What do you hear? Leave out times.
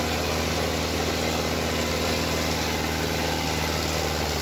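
Sonalika DI 750 III tractor's diesel engine running steadily under heavy load, pulling a disc harrow through soft soil.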